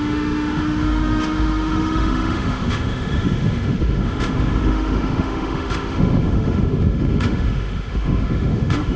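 Yamaha R15 sport motorcycle at speed, its engine holding a steady note. About five and a half seconds in, the engine tone drops away and wind rush on the microphone takes over. A faint tick recurs about every second and a half.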